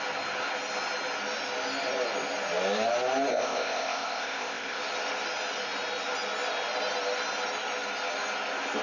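Cordless electric beard trimmer with a number 4 guard comb running with a steady buzz as it cuts the beard along the jaw and neck. A brief wavering sound rises over the buzz about two and a half to three and a half seconds in.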